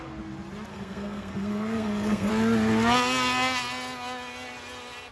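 Snowmobile engine running hard as the sled speeds toward and past, a steady high note that steps up a little and is loudest about two and a half seconds in, then fades before cutting off abruptly.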